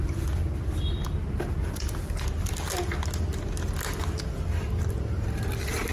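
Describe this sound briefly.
Plastic snack wrapper crinkling and rustling in small hands, with scattered short crackles, over a steady low rumble.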